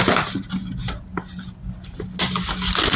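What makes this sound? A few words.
packaging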